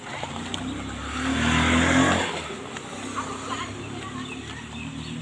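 A motor vehicle's engine passing by: it swells to its loudest about one and a half seconds in, then fades to a steady background hum.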